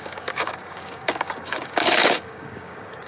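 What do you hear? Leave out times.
Metal hand tools clinking and clattering as they are taken from a plastic socket-set case and laid on concrete: a string of light clicks and knocks.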